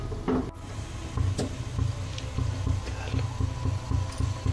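United pressure cooker heating on a gas burner as it builds pressure before its whistle: a faint low rumble with scattered light ticks and clicks.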